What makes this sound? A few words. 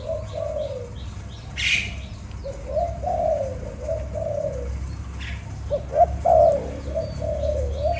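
dove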